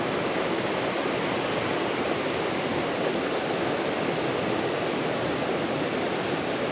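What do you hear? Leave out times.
Fast, muddy water rushing through a concrete channel and churning into whitewater over a sunken log: a steady, rather noisy rush of water.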